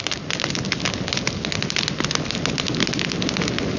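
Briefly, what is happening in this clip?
Wood campfire crackling, with frequent sharp pops from the burning logs.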